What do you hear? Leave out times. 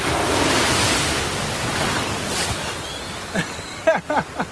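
Mercedes-Benz G-Class wading through deep water, its bow wave rushing and splashing around the body.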